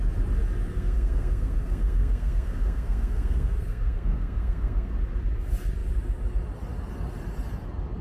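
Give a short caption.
Steady low rumble on a large car ferry's deck as the ship berths.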